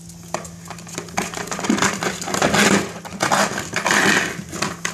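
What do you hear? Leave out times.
French bulldog puppies playing rough around a plastic flower pot: small dog noises mixed with a steady clatter of knocks and scrapes as the pot is pushed over paving stones.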